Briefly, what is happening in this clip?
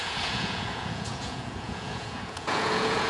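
Renault lorry's diesel engine running as the tractor unit and low-loader trailer move off.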